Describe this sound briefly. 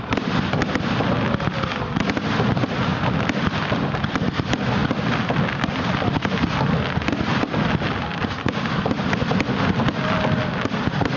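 Aerial fireworks display.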